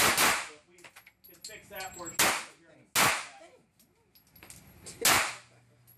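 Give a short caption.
.45 pistol being fired in an indoor range lane: about seven sharp shots at uneven spacing, two of them in quick pairs, each with a short echo off the walls.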